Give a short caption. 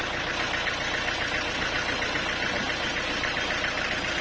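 Band sawmill's engine running steadily at idle while the log is positioned, with no cut under way.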